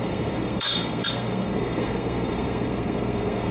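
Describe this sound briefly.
A metal fork clinking against a dish while scooping shredded beef.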